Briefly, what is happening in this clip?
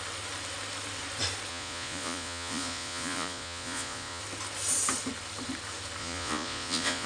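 Chili, tomato and shallot spice paste sautéing in a nonstick frying pan, with a spatula stirring and scraping against the pan, giving scattered clicks and taps over a steady sizzle.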